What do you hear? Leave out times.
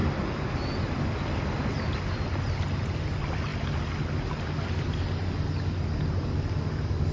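Small waves lapping and washing over a pebble beach, with wind rumbling on the microphone.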